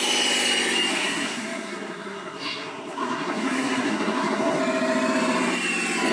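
Tatra 813 air-cooled V12 diesel engine sound played back by an ESP32 sound controller through a model RC truck's speaker. It drops back from high revs, then revs up again about two and a half seconds in and once more near the end. A high-pitched whine from the engine's cooling fan rises and falls with the revs.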